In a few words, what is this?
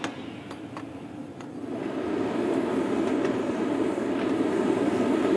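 blacksmith hammer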